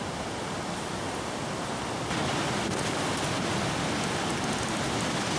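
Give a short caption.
Strong wind blowing in gusts, swelling and easing, with low rumbling buffets on the microphone.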